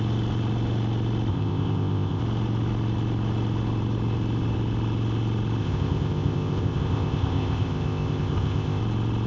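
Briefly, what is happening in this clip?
Motorcycle engine running at a steady cruising speed: a constant drone that holds the same pitch throughout, with no gear changes or revving.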